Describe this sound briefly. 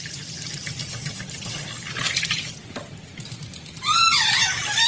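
Tap water running into a plastic basin in a sink, with splashing and sloshing as hands rub and swish pig stomach and intestines in the water.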